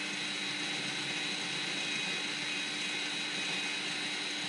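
Small electric food processor running steadily with a constant high motor whine. It is chopping a banana-and-nut mix so thick that the mix stays up while the blade spins beneath it.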